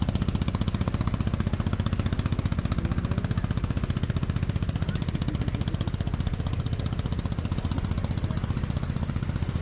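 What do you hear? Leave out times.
Tour boat's engine running.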